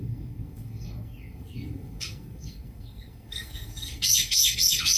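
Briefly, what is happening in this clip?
Small songbirds calling: scattered short high chirps.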